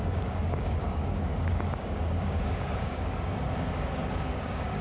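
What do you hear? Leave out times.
Neobus Mega BRT bus heard from inside while driving: a steady low engine drone and road noise.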